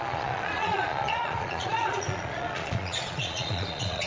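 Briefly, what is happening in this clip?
Basketball dribbled and bouncing on a hardwood gym floor during play, amid background voices.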